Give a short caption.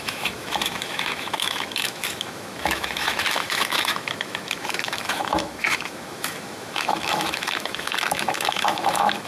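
Hands opening a small cardboard box and crinkling small plastic packaging bags while unpacking a push-lock latch, with scattered clicks and taps of small hardware set down on a tabletop.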